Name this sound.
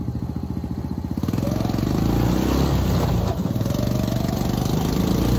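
small engine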